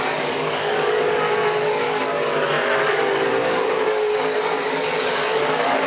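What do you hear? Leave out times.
A pack of dirt-track sport modified race cars racing, several engine notes overlapping and rising and falling in pitch as the cars go into and out of the turns.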